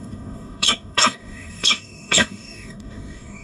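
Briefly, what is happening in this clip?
Peregrine falcons calling at the nest during a feeding of the downy chicks.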